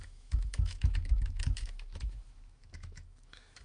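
Typing on a computer keyboard: a quick run of keystrokes, each click with a dull thud, thinning out in the second half.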